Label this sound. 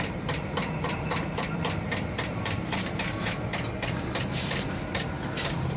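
fuel pump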